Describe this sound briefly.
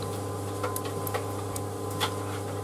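White Knight C38AW compact reversing tumble dryer running: a steady low motor and drum hum, with light clicks and taps at irregular moments as the laundry tumbles in the drum.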